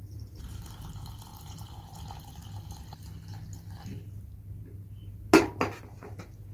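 Water poured from a kettle into a metal bowl for about three and a half seconds, splashing into the bowl. It is followed a second or so later by two sharp clunks, close together, as the kettle is set down.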